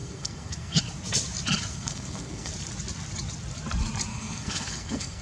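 Scattered light clicks and rustles from long-tailed macaques shifting about in dry leaf litter, over a low steady rumble.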